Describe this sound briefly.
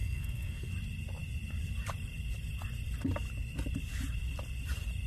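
Hands feeling through shallow muddy water make small splashes and squelches over a steady high-pitched night-insect drone.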